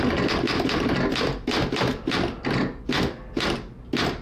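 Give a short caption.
Manual desktop typewriter, a 1955 Halda Star Model 7, typing a sentence in capitals.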